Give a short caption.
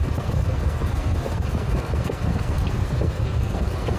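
Cab interior of a 2012 Volvo VNL semi truck driving at highway speed: a steady low drone from the engine and driveline, with road and wind noise over it.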